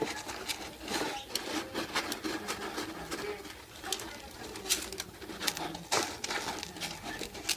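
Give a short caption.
Kitten scratching and digging in cat litter inside a plastic litter box.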